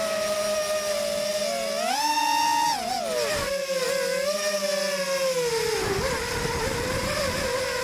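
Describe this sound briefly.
Quadcopter's Sunnysky 2300kv brushless motors on 3S spinning 5x3 three-blade props.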